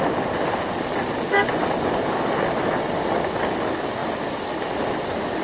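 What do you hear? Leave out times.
A micro bus's engine running steadily as it drives past on the road.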